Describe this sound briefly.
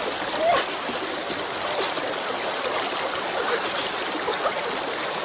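Fast river water rushing steadily.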